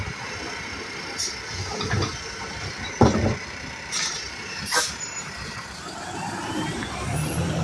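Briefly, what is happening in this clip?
Mack LR automated side-loader garbage truck running at the curb while its hydraulic arm lifts a trash cart, empties it into the hopper and sets it back down. Under the steady engine and hydraulic hum come a series of knocks and bangs.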